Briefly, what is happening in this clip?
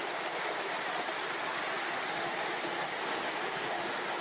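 Miniature steam train running on a raised track, heard from the riding car: a steady, unbroken rush of wheel and track noise.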